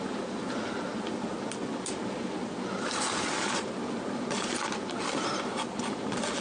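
Paper owner's manual being unfolded and handled: faint crinkles and rustles, with a longer rustle about three and a half seconds in and a cluster of crackles a second or two later.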